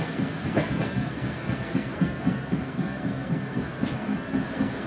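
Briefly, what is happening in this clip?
A moving train heard from inside the carriage.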